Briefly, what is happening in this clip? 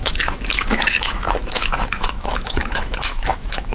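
Close-miked eating sounds: sea snails in chili oil sucked from their shells, bitten and chewed, with many sharp, wet, irregular clicks and a few longer slurps.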